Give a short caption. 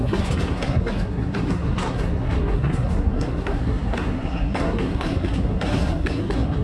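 Norfolk Southern freight train's cars rolling past with a steady rumble and wheels clicking over the rail joints.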